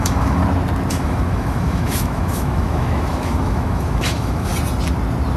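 A steady low background rumble, with a few short light clicks and rustles from asphalt shingles and a sheet-metal flashing being handled.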